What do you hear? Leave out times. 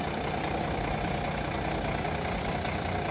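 Volvo FE fire engine's diesel engine running steadily at low revs.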